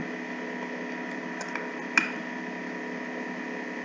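Steady electrical mains hum with a high whine in the recording, and three short clicks between about one and a half and two seconds in, the last one the loudest.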